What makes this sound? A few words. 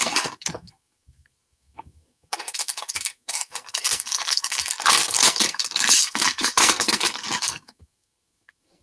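foil wrapper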